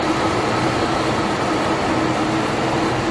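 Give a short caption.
Steady in-flight cockpit noise of a MiG-31 fighter.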